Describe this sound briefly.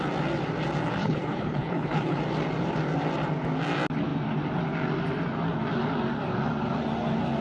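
Grand Prix-class hydroplane race boats running flat out, their engines making a loud, steady drone.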